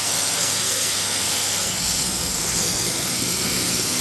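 CNC plasma cutting torch, a Hardcut 82 air-plasma source on a mechanised table, cutting metal plate: a loud, steady hiss of the compressed-air plasma jet, with a lower hum joining about two seconds in.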